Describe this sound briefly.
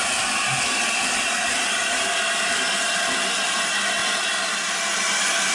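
Steam locomotive letting off steam.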